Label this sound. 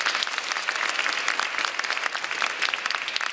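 applause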